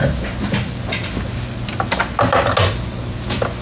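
A few short knocks and clicks, the loudest pair about two and a half seconds in.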